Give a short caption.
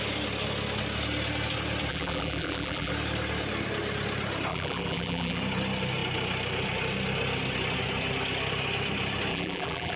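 JCB loader's diesel engine running at work, heard from the operator's seat.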